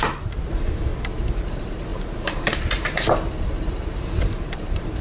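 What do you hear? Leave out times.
Oracle cards being handled and flicked through.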